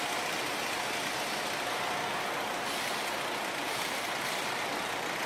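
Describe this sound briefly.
Steady machinery noise of a running fiber cement board production line: an even hiss and hum with a faint steady whine in it.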